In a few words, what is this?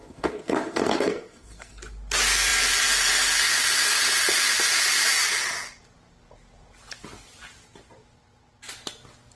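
power tool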